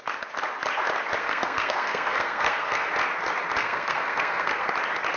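Audience applauding: a dense patter of many hands clapping that swells within the first second and then holds steady and loud.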